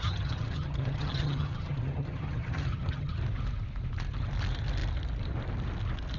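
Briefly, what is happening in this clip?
Wind buffeting the microphone of a mountain bike's action camera as it descends a rocky dirt trail at speed, a heavy steady rumble. Over it, the bike rattles and clatters, with its knobby tyres crunching over loose stones in many short knocks.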